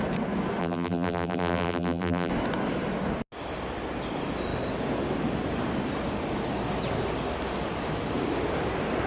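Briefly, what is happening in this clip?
Jet engines of a Jetstar Airbus A320 airliner climbing out after takeoff: a loud, steady jet noise with whining tones that slide slowly down in pitch as it passes.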